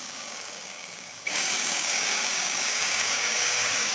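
750-watt electric jigsaw running as a test load on a mains hook-up consumer unit, with a high motor whine. It runs slightly slower at first, then about one and a half seconds in it jumps back to full speed.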